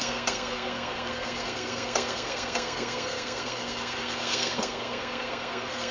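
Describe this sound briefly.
Light scraping and rubbing of a manicure tool on fingernails, in short spells, with a few small clicks of tools, over a steady low hum.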